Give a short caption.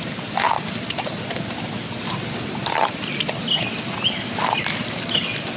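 A dog tearing the husk off an ear of corn and biting into the cob.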